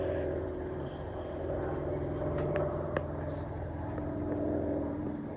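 A motor vehicle's engine running steadily, with two sharp clicks about two and a half seconds in; it cuts off suddenly near the end.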